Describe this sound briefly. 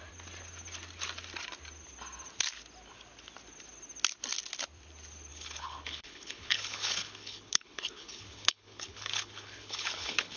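Dry sticks being handled, broken and laid onto a fire bed: scattered sharp snaps and wooden clatters, with dry grass crunching and rustling underneath.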